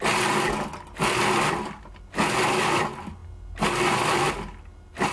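Food processor pulsed five times, each motor burst about a second long with short pauses between, chopping cooked ground meat into small pieces.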